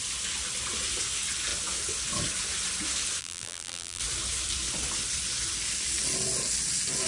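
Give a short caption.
Water from a hose running and splashing steadily, with pigs grunting now and then.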